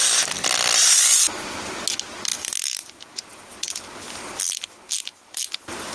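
Electric drill boring through a PVC pipe for about a second and a half. Then a ratcheting box-end wrench clicks in short strokes as a nut is tightened.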